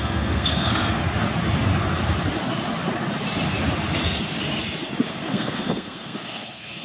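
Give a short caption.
Double-stack intermodal freight train rolling past, loud and steady, with wheels clicking over rail joints and high-pitched wheel squeal.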